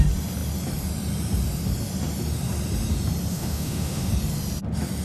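Aerosol spray can hissing steadily as it is sprayed over an oil pastel drawing, with a short break about four and a half seconds in before the spray resumes.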